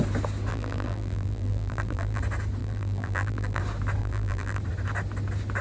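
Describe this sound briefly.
Pen writing Chinese characters on a sheet of paper: short scratchy strokes in quick irregular runs, with a steady low hum beneath.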